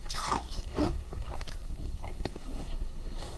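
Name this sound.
freezer frost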